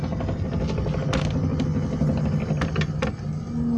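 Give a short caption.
Electric sliding-gate operator motor driving the wooden gate along its gear rack and track: a steady mechanical hum with a running clatter of small clicks.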